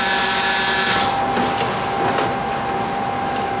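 Electric fuel pump running with the ignition switched on to activate its relay, then stopping about a second in. It is priming the new injection system to build base fuel pressure.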